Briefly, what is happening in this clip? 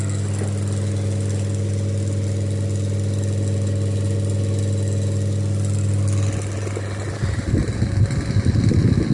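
Vintage Revelair desk fan running. Its air stream buffets the microphone with an uneven, fluttering rumble.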